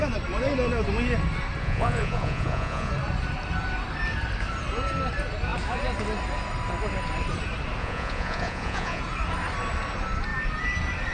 Heping Park, 虹口區 - soundwalk
Walking to and from the crowd, Many sound play area facilities, Train rides, Binaural recording, Zoom H6+ Soundman OKM II
Shanghai, China, 23 November 2013